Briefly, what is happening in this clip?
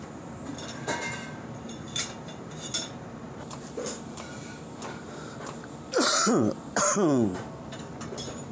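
TIG welding a steel exhaust header pipe: a steady low hum with scattered light metallic clicks and clinks.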